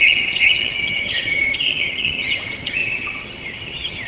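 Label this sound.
bird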